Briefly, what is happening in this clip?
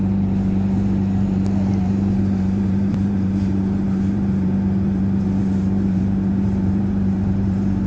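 Airport Rail Link electric train running at speed, heard from inside the carriage.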